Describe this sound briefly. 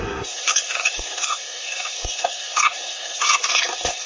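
Soldering a row of header pins on a printed circuit board: scattered short ticks and crackles from the iron tip and melting solder and flux on the pins, coming in small clusters over a faint steady hum.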